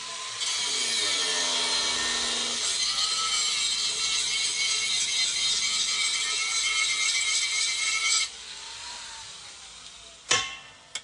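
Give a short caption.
Handheld angle grinder grinding a black metal frying pan, throwing sparks.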